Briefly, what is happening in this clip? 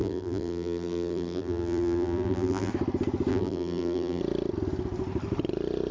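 Kawasaki KLX 110 pit bike's small air-cooled four-stroke single running under way over dirt, heard from the rider's position.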